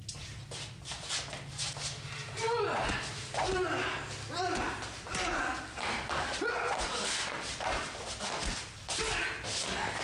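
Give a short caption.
Hand-to-hand fight.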